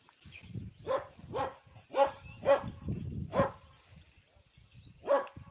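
A dog barking: a run of five barks about half a second apart, then one more near the end.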